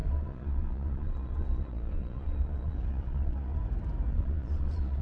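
Loud outdoor street ambience at a march, dominated by a heavy steady low rumble. Near the end comes a quick run of sharp high taps, about five a second.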